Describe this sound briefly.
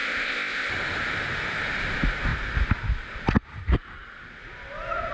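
Water rushing under a raft tube sliding down an enclosed water slide tube, a steady hiss.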